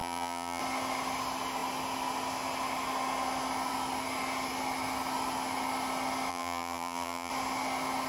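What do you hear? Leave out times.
Small handheld hair dryer running steadily on the whole, blowing air across wet alcohol ink. It makes a constant whir with a low hum under it.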